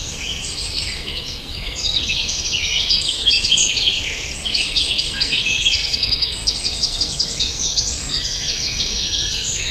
Soundscapes > Nature
250418 10h28 Gergueil West ORTF
Subject : Forest ambience west of Gergueil. Date YMD : 2025 04 18 near 10h28 Location : 47.2381430731398, 4.801396961323667 , Gergueil 21410, Côte-d'Or, Bourgogne-Franche-Comté. Weather : Half grey, half clear sky 11°C ish, small breeze. Processing : Trimmed and Normalized in Audacity. Notes : I was behind the mic when recording. May hear a tad human noise here and there.
FR-AV2, Forrest, field-recording, Bourgogne-Franche-Comte, April, Environment, Birds, NT5, Gergueil, Rode-NT5, Nature, 21410, Forest, Bird, ORTF, Tascam, country-side, 2025, France, Cote-dor, windless